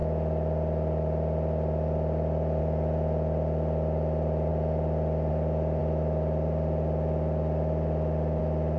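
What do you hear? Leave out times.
Cozy Mk IV's rear-mounted pusher engine and propeller droning steadily in flight, heard inside the cockpit.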